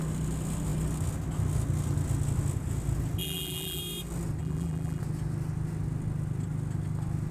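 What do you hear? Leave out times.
A small engine, most likely the motorcycle carrying the camera, running steadily on the move with wind and road noise.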